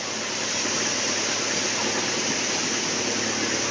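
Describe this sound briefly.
Wood chipper running: a steady, loud hissing machine noise over a low hum.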